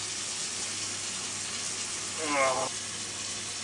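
Water from a hand-held shower running steadily into a bathtub, an even hiss. About two and a half seconds in there is a short, pitched vocal sound.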